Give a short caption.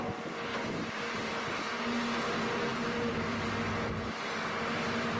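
Hitachi ZAXIS excavators' diesel engines running steadily at working speed with the hiss of their hydraulics as they dig and load soil.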